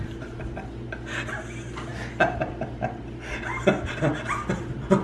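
Mostly silent, breathy laughter with short chuckles from a man and a woman, over the clicking and rubbing of small plastic candy drums being handled and their lids twisted.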